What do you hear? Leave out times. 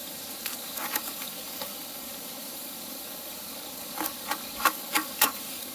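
Knife slicing a fresh jalapeño pepper on a paper plate: a few light, crisp cuts.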